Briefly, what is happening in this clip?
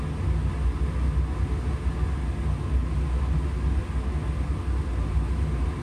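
Steady low rumble of laboratory ventilation, even and unbroken throughout.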